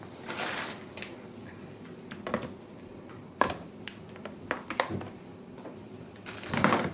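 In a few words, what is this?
tin cans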